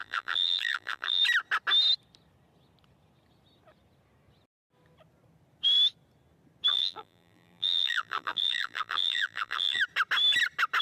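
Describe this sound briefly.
Grey francolin calling.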